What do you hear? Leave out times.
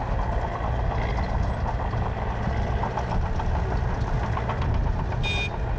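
Heavy diesel construction machinery on a road-building site, a bulldozer and trucks, running loud and continuous.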